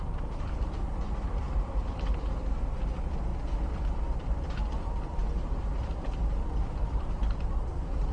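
Steady low rumble of a stopped car's engine idling, heard inside the cabin.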